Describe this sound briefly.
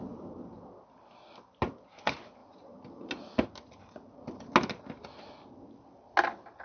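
Plastic push-pin trim clips being pried out of a Honda Civic's front bumper cover: about eight sharp snaps and clicks at uneven intervals.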